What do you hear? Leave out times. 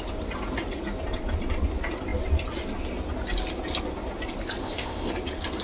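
A bare hand kneading and squeezing a moist minced-chicken, pea and chana dal kabab mixture: soft, wet squelches and small irregular clicks, over a faint steady low hum.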